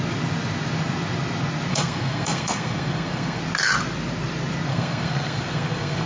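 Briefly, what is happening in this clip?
Kitchenware clinking.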